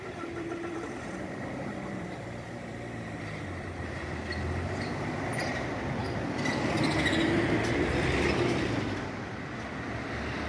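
Road traffic moving off once a railway level crossing opens: cars and a pickup truck drive over the crossing past the microphone. The engine and road noise build to a loudest pass about six and a half to nine seconds in, then settle.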